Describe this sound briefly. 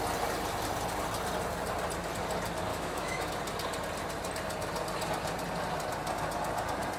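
An engine running steadily with a knocking rhythm while the New Holland 1037 bale wagon's load rack is raised.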